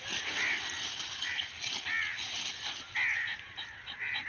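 Dog barking in short, high-pitched barks, about one a second, with sharp snaps and rustles from the dry palm fronds it is jumping at and pulling.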